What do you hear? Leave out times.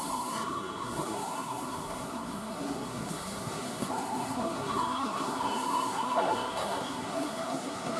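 KRL commuter electric train, an ex-JR 205 series EMU, rolling slowly into the station with a steady rumble. Thin held tones step from pitch to pitch above the rumble.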